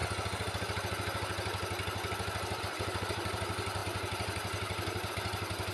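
Automatic scooter's small single-cylinder engine idling steadily with an even, quick pulse, dipping briefly about two and a half seconds in.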